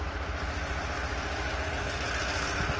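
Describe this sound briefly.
EMD GP7 road-switcher's two-stroke V16 567 diesel engine running as the locomotive pulls a cut of boxcars, a steady low rumble that grows louder as it approaches.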